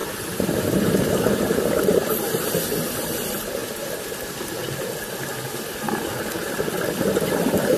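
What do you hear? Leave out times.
A scuba diver's breathing heard underwater.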